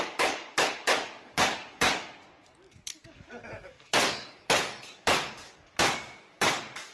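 Pistol shots fired in rapid succession: six quick shots in about two seconds, a pause of about two seconds, then six more at a slightly slower pace, each a sharp crack with a short ringing tail.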